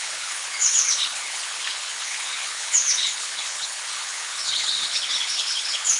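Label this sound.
bird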